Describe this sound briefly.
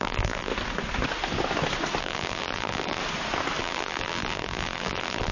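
Heavy rain falling, a dense patter of drops.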